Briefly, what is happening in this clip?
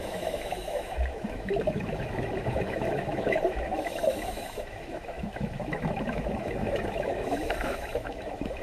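Scuba regulator breathing heard underwater.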